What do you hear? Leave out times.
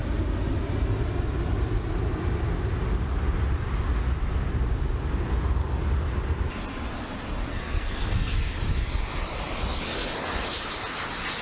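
Jet airliner engines roaring in flight.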